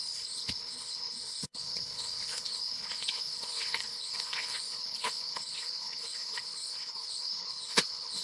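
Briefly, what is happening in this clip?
A steady, high insect chorus, such as crickets, shrilling continuously. Scattered sharp taps and knocks come through it now and then.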